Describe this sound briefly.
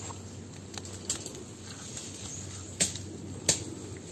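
Scattered sharp clicks and taps, about six of them.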